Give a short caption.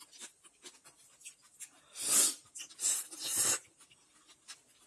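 Wide rice noodles being slurped from a bowl of noodle soup.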